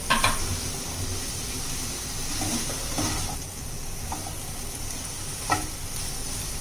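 Sliced mushrooms in onion-tomato masala sizzling in a frying pan as they are stirred with a plastic spatula, with a few short scrapes and taps of the spatula against the pan.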